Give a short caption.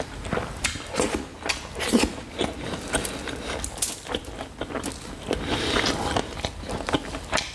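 Eating sounds: chewing a mouthful of rice and chicken curry while a hand mixes and scoops rice on a foil-covered tray, giving a string of irregular clicks and smacks.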